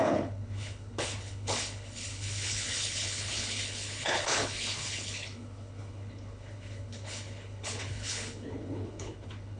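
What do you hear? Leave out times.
A metal spoon clinking and scraping against a plastic mixing bowl as mustard is scraped into dry spices, with a few louder knocks.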